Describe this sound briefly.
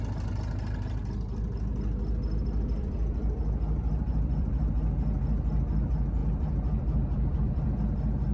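Komatsu WA180 wheel loader's diesel engine running with a rod knock, the sign of a failed connecting-rod bearing that the owner takes to mean the engine is done for.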